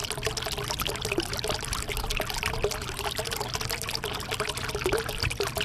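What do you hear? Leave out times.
Small homemade cement waterfall fountain running: water pouring from several spouts and trickling into the basins below, a steady splashing with many small drips.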